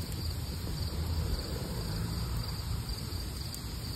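Crickets chirping steadily, with a couple of faint crackles from a wood campfire.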